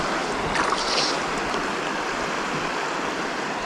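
Steady, even flowing of river water, with a short faint high-pitched sound about a second in.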